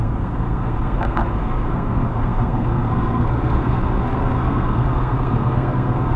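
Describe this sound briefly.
A car driving along a highway, heard from inside the cabin: a steady engine hum and tyre rumble on the road.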